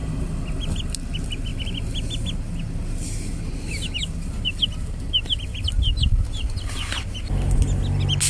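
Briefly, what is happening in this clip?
Young chicks and ducklings peeping: many short, high cheeps in quick, irregular runs over a steady low rumble.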